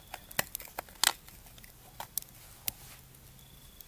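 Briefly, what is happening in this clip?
A few sharp clicks and crackles.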